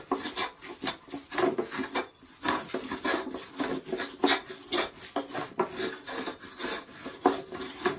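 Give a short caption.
Wooden hand plane shaving a board in rapid short strokes, each stroke a dry scrape of blade on wood.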